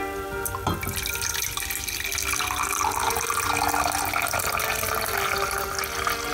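A light knock about half a second in, then liquid poured in a thin stream into a large ceramic mug, a steady splashing that swells in the middle and keeps going to the end.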